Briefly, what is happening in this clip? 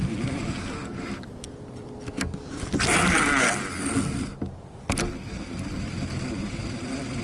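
Trulinoya TS1200 baitcasting reel being cranked, its gears giving a steady whirring hum as line is retrieved.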